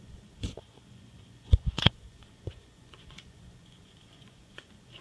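A few faint, short clicks and light knocks, the loudest a quick cluster about two seconds in, over a faint steady high-pitched hum.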